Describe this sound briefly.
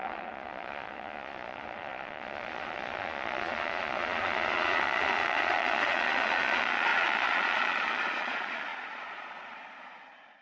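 Electric locomotive hauling a train of vans along the line.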